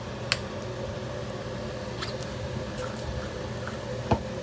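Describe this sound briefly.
A few light knocks and clicks as a blender cup is handled on a marble countertop, over a steady low appliance-like hum.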